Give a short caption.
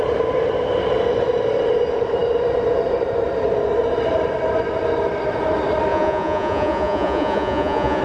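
Interior sound of a moving Warsaw Metro series 81 subway car (Wagonmasz 81-572.2/81-573.2 set) running through the tunnel.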